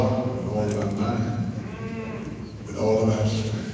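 A preacher's voice through a microphone, drawn out in long, sung-out tones rather than ordinary speech: two long held phrases, the second starting about three seconds in.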